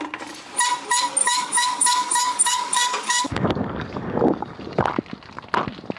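A well pulley squeaks in a fast, even rhythm, about five squeaks a second, as a rope draws water up. It cuts off abruptly about three seconds in. Then water poured from a metal bucket splashes onto cupped hands and a face being washed.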